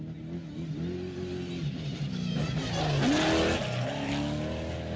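Off-road race car accelerating past at close range. The engine revs up and down, climbs in pitch and peaks in loudness about three seconds in with a rush of noise as it goes by, then carries on at a steady high pitch.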